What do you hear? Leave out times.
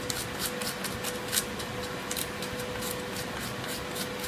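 Toothbrush bristles scrubbing grease into the metal slide rails of a KSC Glock 19 airsoft pistol: faint, quick scratching strokes, irregular and many.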